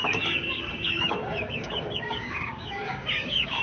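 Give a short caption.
Several young aseel chickens calling in a constant stream of short, high-pitched peeps that overlap one another.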